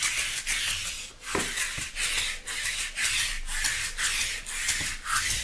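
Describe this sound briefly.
Sticky lint roller rolled back and forth over a mat.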